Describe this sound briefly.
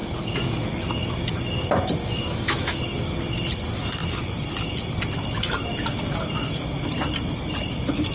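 Night insects chirping in a steady, high, evenly pulsing chorus, with scattered sharp clicks and clinks from plates and cups at the table.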